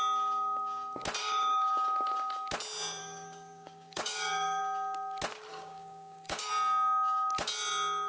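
A .380 ACP Ruger LCP Max pistol fires seven shots at an uneven pace, about one every second to second and a half. Each shot is followed by a steel plate target ringing and slowly fading, the pitch changing with the plate that is hit. The 10-round magazine feeds through without a jam.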